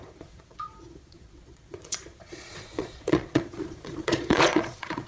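Small plastic toy figures being handled and set down on a cardboard shoebox, giving several light knocks and rustles. The loudest knock comes about three-quarters of the way through.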